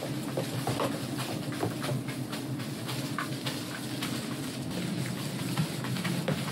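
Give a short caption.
Wet microfiber spin mop pushed back and forth over soapy hardwood floorboards: a steady stream of short wet clicks.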